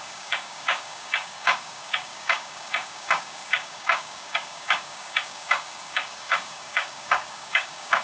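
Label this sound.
clock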